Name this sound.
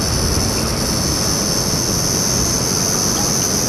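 insects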